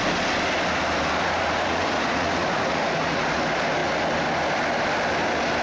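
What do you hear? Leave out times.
Military helicopter flying low overhead.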